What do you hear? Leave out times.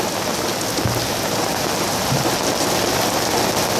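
Rain falling on the camp cooking gear, many separate drops ticking, getting steadily louder and heavier.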